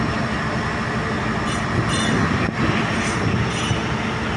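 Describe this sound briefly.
Track-laying machine running, its chain conveyor carrying concrete railway sleepers along the top of the machine.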